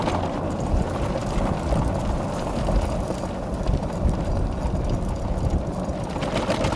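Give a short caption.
Motorless ATV pulled by a team of six Siberian huskies: steady rumble and rattle of its tyres and frame rolling over the ground, with a few brief louder knocks.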